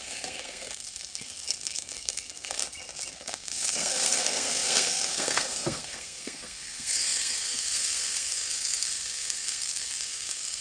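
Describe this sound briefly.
Tomahawk steak sizzling on the grate of a cast-iron charcoal grill.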